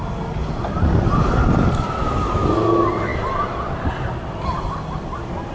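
Street traffic rumbling by, with a siren giving one long, gently falling wail from about half a second in to past the middle.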